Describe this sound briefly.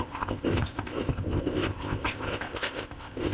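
Close-up crunching and chewing of frozen ice balls dusted with matcha powder, a dense run of crackling bites throughout.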